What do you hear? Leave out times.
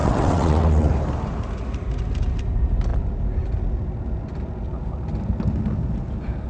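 Film-set pyrotechnic explosion.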